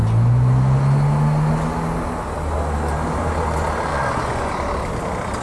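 Diesel engine of a Marcopolo Paradiso G6 coach pulling away and driving slowly past. Its note climbs over the first two seconds as it accelerates, then settles lower and a little quieter as it moves off.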